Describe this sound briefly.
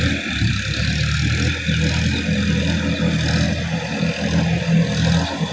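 Sonalika DI-50 RX tractor's diesel engine running steadily under load as the tractor works through a muddy paddy field, with a constant hiss above the engine note.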